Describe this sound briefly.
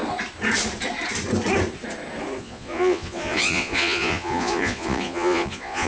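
Several young puppies yapping, squeaking and whining as they wrestle and play-fight, short calls one after another with scuffling.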